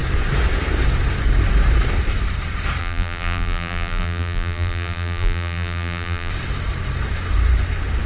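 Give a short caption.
Strong wind buffeting the microphone over a steady rush of choppy water and spray.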